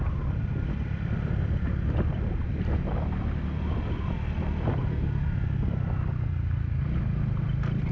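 Steady low rumble of a motorcycle engine on the move, with wind buffeting the microphone.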